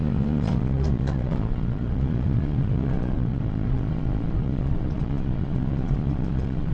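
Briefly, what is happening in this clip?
Kubota 7060 tractor's diesel engine running steadily, heard from inside the cab, with a few sharp clicks.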